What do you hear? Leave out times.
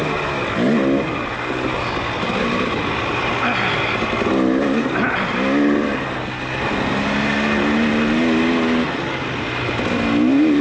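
Off-road motorcycle engine racing hard, its revs climbing and dropping again and again as the throttle is opened and shut.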